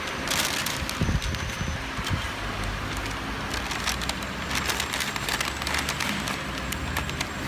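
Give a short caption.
Paper label web rustling and crinkling as it is pulled and fed by hand through a labeling machine's rollers.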